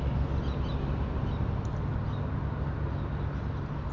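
Heavy breathing close to the microphone from someone who is sick, over a steady low rumble.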